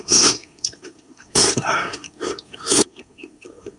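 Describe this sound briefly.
Ramen noodles being slurped and chewed, in several short, loud bursts with quiet pauses between.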